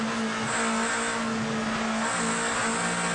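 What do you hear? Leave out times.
Honda EK Civic race car's engine heard from inside the cabin, running hard at racing revs.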